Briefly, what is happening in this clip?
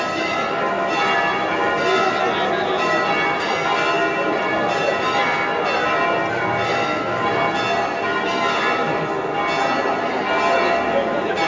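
Church bells pealing continuously, many ringing tones overlapping, marking the patron saint's statue being carried back into the church.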